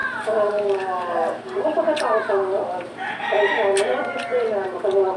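A rooster crowing, with long drawn-out calls.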